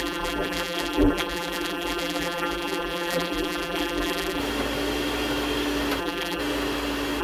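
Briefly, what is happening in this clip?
Small smoothie-maker blender motor running steadily with an even whine, grinding ogbono seeds in red palm oil with crayfish.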